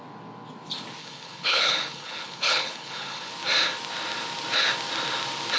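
A man sobbing: short, sharp gasping breaths, evenly spaced about once a second, after a second of near silence.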